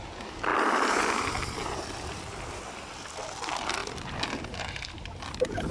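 Dry dog kibble poured from a large plastic sack into a cardboard box: a sudden rush of rattling pellets starts about half a second in and tapers off, followed by quieter rustling of the sack and a few clicks.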